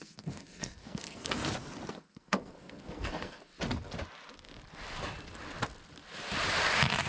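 Boots crunching in packed snow and a large cardboard box being carried and handled, with a few sharp knocks; a louder scraping rush near the end as the box is set down and shoved onto a sled.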